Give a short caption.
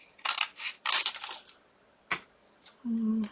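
Scissors cutting through a piece of card.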